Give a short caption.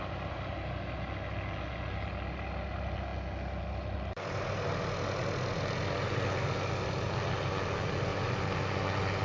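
A steady low engine drone with no pauses.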